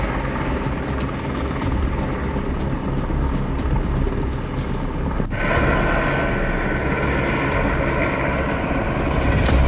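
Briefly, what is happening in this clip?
Helicopter flying overhead, its rotor and engine a steady, pulsing drone heard from the ground.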